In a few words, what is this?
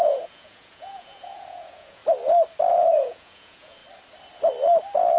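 dove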